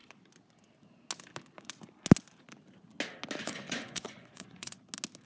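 Open fire crackling and popping in scattered sharp snaps, with one loud pop about two seconds in and a short rustle just after.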